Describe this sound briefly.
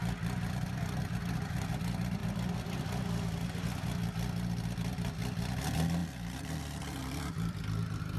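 Porsche 911 GT1 race car's twin-turbo flat-six idling steadily.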